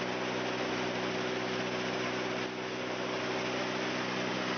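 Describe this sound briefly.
River boat's engine running steadily at a constant pitch, under a loud rush of water along the hull and wind on the microphone.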